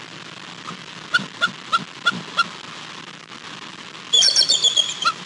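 Bald eagle calling: a run of five short, evenly spaced high notes, about three a second, then a louder, rapid chattering burst lasting about a second near the end.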